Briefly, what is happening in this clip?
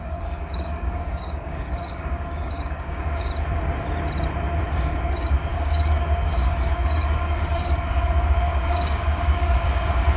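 Approaching Norfolk Southern diesel freight locomotives hauling an oil tanker train: a low rumble with a steady hum, growing slowly louder. Insects chirp in a steady rhythm over it.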